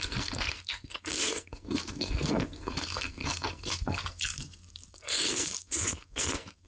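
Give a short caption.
Close-miked chewing of malatang spicy hot pot: rapid crunchy bites and wet mouth sounds, broken a few times by short, louder slurps of noodles and broth.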